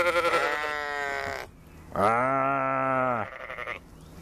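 Sheep bleating twice: a quavering bleat lasting about a second and a half, then a lower, steadier bleat about two seconds in.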